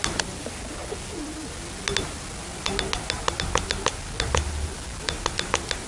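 Siberian husky gnawing a large raw bone: its teeth click and scrape on the bone in sharp, irregular runs of several clicks a second, with short pauses between.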